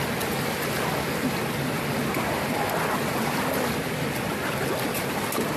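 Steady rush of shallow water running over the edge of a paved road, with small splashes and clicks as a plastic basket is dipped into it and lifted out.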